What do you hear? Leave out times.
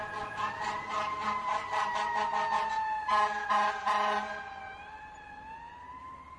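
A sequence of emergency vehicle sirens. It opens with a slowly falling siren tone over rapid ticking.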